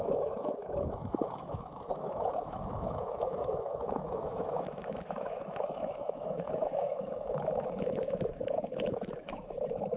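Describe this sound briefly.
Muffled underwater water noise, a steady rushing and gurgling heard through an action camera's waterproof housing while snorkeling.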